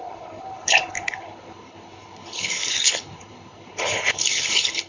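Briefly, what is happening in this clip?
Liquid being poured and dripping into a glass jar in several short spells, with a sharp click and one louder knock between them.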